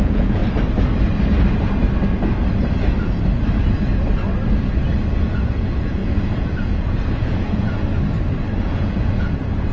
neoscenes: Skull Valley train crossing